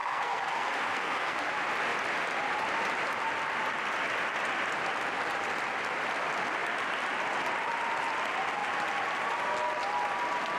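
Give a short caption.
Theatre audience applauding steadily, with cheering shouts rising above the clapping.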